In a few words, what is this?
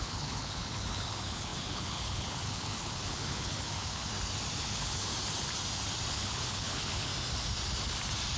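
hiss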